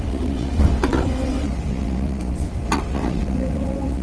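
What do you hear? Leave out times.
Tableware clinking.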